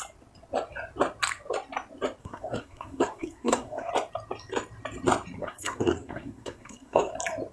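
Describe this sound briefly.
Close-miked chewing and wet mouth sounds of a person eating flatbread, rice and curry by hand, with many sharp smacks and clicks.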